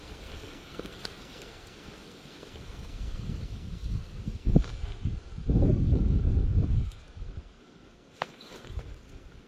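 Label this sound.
wind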